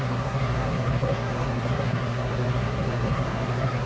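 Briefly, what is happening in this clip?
Steady hiss with a low hum, no separate sounds: the room tone of a small electric fan running.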